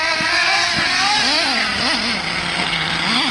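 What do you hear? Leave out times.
Two HPI Trophy Truggy nitro RC trucks racing, their small glow-fuel engines buzzing at a high pitch and revving up and down again and again as they accelerate and back off.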